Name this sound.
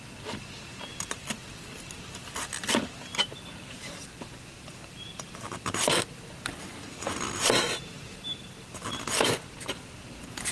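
knife chopping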